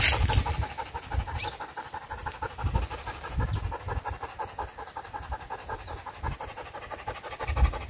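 Sloughi sighthound panting quickly and faintly.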